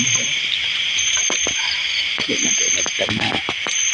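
Steady high buzzing of night insects. A run of sharp clicks and snaps comes about two and a half to four seconds in.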